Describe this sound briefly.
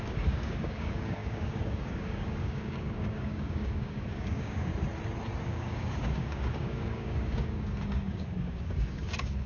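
A Nissan Terrano I's engine and drivetrain heard from inside the cabin while it is driven on a dirt track. The engine pitch climbs and drops again and again, over steady road noise, with a couple of sharp knocks.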